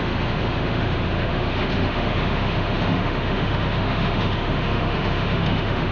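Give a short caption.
Compact farm tractor engine running steadily as the tractor is driven through tall grass.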